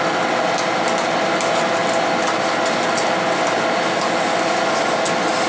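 Steady mechanical hum with a few faint steady tones in it, and scattered faint clicks over the top.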